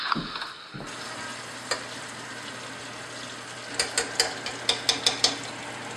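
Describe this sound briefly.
Hot oil sizzling steadily in a CoolDaddy deep fryer.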